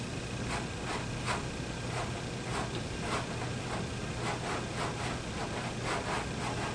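Paintbrush dabbing and stroking acrylic paint onto canvas: a series of faint, short, irregular swishes.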